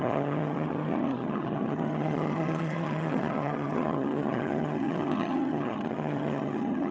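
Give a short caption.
Holden Commodore HSV Clubsport V8 held at high revs during a burnout, rear tyres spinning and smoking. The engine note stays high and steady, wavering slightly in pitch as the throttle is worked.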